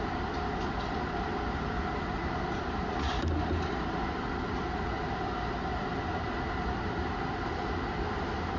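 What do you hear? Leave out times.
Tobu Tojo Line electric train heard from the cab end.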